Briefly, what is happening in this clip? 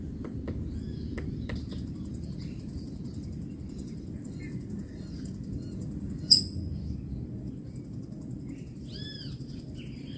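Birds calling: a few short, sharp chirps.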